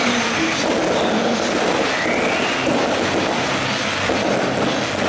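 Fireworks going off: a steady crackling rumble with a short rising whistle about two seconds in.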